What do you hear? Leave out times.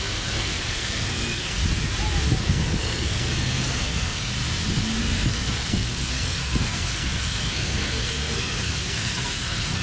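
Steady hiss of compressed air flowing through an air hose into a truck inner tube as it inflates.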